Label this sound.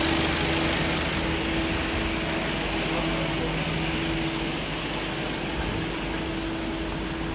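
truck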